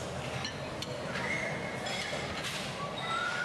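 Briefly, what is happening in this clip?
Bustle of a busy noodle soup shop: dishes and utensils clinking now and then over a steady din of background chatter and traffic.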